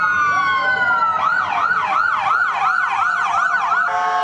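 Emergency vehicle siren: a wail falling in pitch switches to a fast yelp of about three rising sweeps a second, and near the end a steady horn blast of several held tones cuts in.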